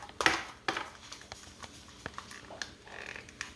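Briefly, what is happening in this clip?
Thin plastic wrapping crinkling and rustling as a small toy capsule and its bagged miniatures are unwrapped by hand, with scattered sharp clicks and taps of hard plastic.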